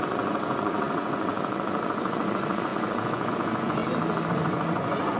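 Diesel engine sound from a 1:14 scale RC model truck's sound module, running steadily with a rapid pulsing beat.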